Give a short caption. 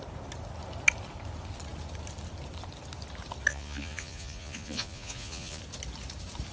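Great Dane licking a puppy and the puppies mouthing, heard as scattered wet smacking and clicking sounds over a low steady rumble.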